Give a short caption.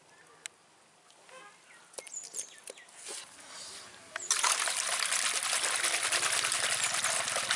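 Water pouring into a steel bowl of shelled snail meat as it is rinsed and rubbed by hand to wash off the slime.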